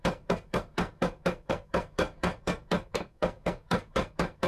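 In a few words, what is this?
hammer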